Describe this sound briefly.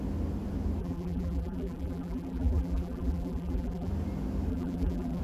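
Inside a moving Class 144 Pacer railbus: its underfloor diesel engine and running noise give a steady low hum.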